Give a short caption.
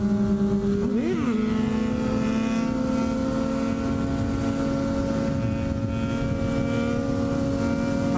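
Sport bike engines running under way with heavy wind rumble on the camera's microphone, while the blue Yamaha sport bike alongside is held up in a wheelie.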